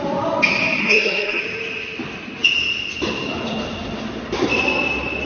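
Tennis ball struck by rackets in a doubles rally: three sharp hits about two seconds apart, echoing in a large hall.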